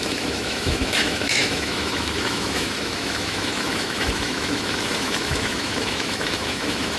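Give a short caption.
Chicken feet adobo simmering in a pot, a steady bubbling hiss of the sauce cooking down.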